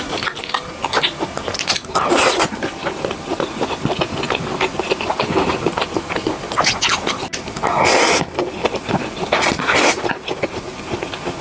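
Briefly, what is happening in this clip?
Close-miked eating: fried instant noodles slurped into the mouth in several short noisy bursts.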